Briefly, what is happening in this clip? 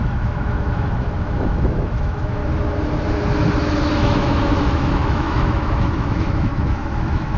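Steady wind buffeting on a handlebar-mounted action camera's microphone on a road bike riding at about 43–45 km/h, mixed with tyre and road noise.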